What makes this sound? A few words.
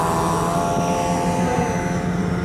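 RC airplane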